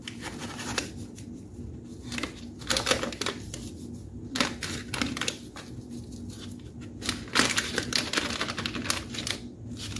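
A packet of white chocolate chips crinkling as it is shaken and squeezed out over a mixing bowl, in irregular bursts with short pauses. The crinkling is busiest about three-quarters of the way through.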